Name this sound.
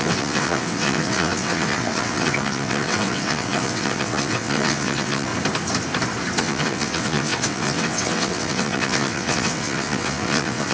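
water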